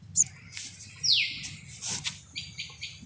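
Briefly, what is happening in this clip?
A bird calling.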